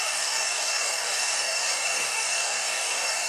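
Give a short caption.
Canister wet/dry shop vacuum running steadily: a constant rush of air with a high motor whine.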